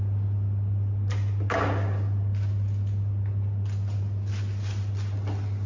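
Steady low hum throughout. About one and a half seconds in there is one sharp, short swish of flower stems and greenery being handled, with lighter rustles and clicks later.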